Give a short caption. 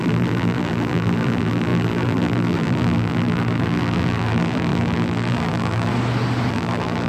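Steady low hum with an even hiss over it: room machinery or equipment fans running.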